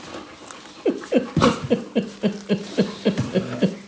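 A woman laughing out loud, a quick run of short falling 'ha' sounds about four a second, starting about a second in.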